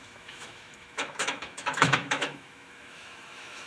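Microwave oven door being opened: a cluster of sharp clicks and knocks from the latch and door, starting about a second in and lasting about a second and a half.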